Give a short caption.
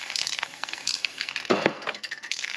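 Aerosol spray paint cans hissing in short, uneven bursts as paint is sprayed onto paper.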